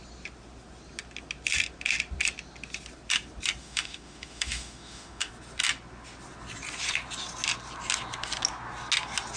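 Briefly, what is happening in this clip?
Small sharp clicks and taps of a diecast metal Ford GT model car being handled in cotton-gloved hands, its doors snapping open and shut. The clicks come irregularly.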